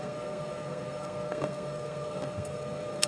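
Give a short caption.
Scattered light clicks and clinks of small metal parts (nuts, washers, cable lugs and solenoid terminals) being handled on a workbench while winch solenoids are reassembled, over a steady hum.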